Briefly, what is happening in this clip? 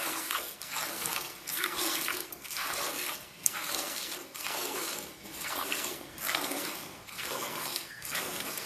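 Milk squirting by hand from a cow's teats into a steel pot already part full of frothy milk, in a steady rhythm of short squirts.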